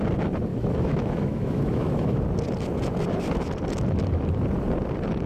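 Heavy wind buffeting the microphone on a moving ATV, with the quad bike's engine running steadily underneath.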